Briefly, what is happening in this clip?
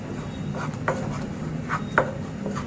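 Wooden spatula stirring thick gravy in a nonstick kadai.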